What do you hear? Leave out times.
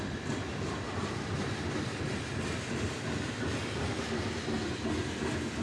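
Freight train of tank cars rolling past close by, its steel wheels clattering steadily on the rails.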